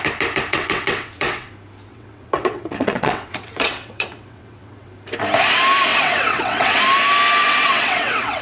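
Plastic spatula scraping the sides of a food processor bowl in quick strokes, then clattering as the lid goes back on. The food processor's motor then runs for about three seconds to blend date muffin batter, slowing and picking up again midway before it stops.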